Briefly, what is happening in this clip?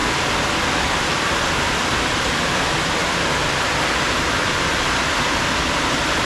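Steady rush of running water at a garden fish pond.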